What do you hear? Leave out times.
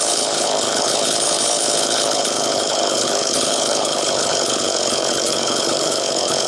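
Homelite Super EZ two-stroke chainsaw engine idling steadily while its carburetor is tuned.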